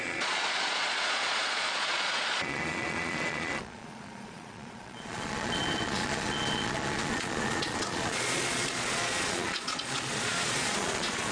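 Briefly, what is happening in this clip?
Knitwear factory machinery running: steady hums and whines from knitting and sewing machines, cut together from several takes.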